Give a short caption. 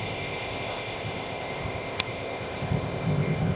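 Jet engines of an Airbus A320-family airliner running on the runway: a steady high whine over a low rumble, slowly getting quieter.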